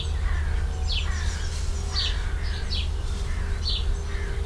Berlin, Tempelhofer Feld - former shooting range, ambience
07:00 Berlin, Tempelhofer Feld
2 June 2020, 07:00